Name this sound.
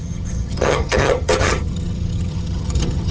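sandpaper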